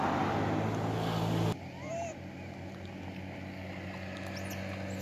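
A motor running steadily with a low, even hum; it drops suddenly in level about two seconds in. A few short high chirps sound over it.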